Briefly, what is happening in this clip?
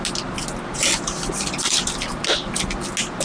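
Hands flipping through a stack of Panini Prizm basketball trading cards: cards slide and flick against one another in irregular soft clicks and snaps.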